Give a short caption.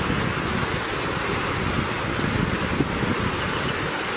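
Steady rushing noise of flowing river water and wind on the microphone, with a low rumble.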